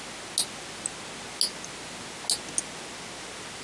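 Three faint computer mouse clicks, about a second apart, against near silence.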